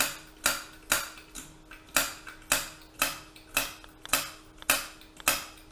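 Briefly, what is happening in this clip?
Hand pump of a vintage brass gasoline blowtorch being worked steadily to pressurize the fuel tank.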